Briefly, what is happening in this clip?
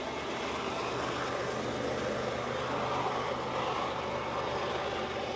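Diesel train engine running steadily.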